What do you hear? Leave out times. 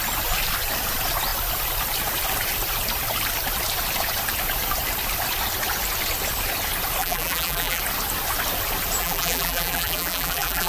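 Steady trickling of running water, like a small stream, with no change throughout.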